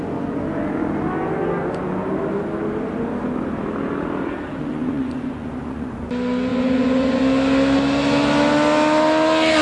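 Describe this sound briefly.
Motorcycle engines accelerating hard, their pitch climbing in steps as they shift gears.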